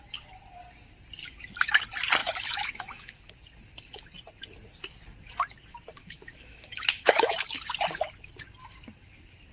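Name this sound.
water splashing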